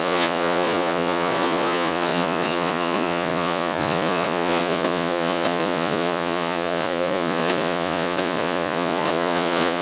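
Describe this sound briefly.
Ocean surf breaking and washing over the rocks below the cave mouth: a steady, loud rush of water.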